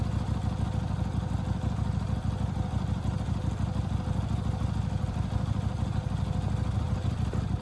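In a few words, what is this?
motorcycle engine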